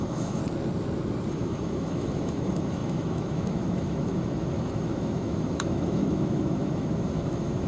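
Steady low rumbling outdoor background noise, with one sharp click about six seconds in.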